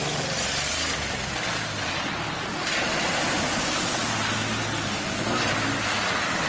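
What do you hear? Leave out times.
A vehicle engine running and revving, its pitch rising and falling again and again, with tyre and road noise on a wet dirt road.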